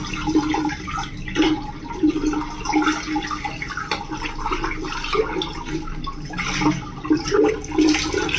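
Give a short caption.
Running water with hands splashing it onto the face, rinsing off shaving lather, in irregular splashes.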